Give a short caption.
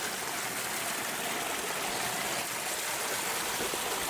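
Small forest creek rushing and splashing over rocks in a little cascade: a steady, loud water noise.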